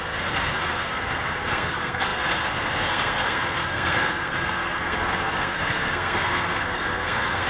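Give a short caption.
Honda PCX scooter on the move: engine and road noise mixed with wind rushing over the microphone, growing gradually louder.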